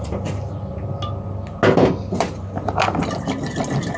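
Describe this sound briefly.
Water sloshing in a steam cleaner's metal boiler as it is tipped to empty it, rinsing out limescale that had clogged the steam outlet.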